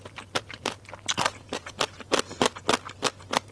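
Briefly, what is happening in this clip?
Close-up mouth sounds of a person eating.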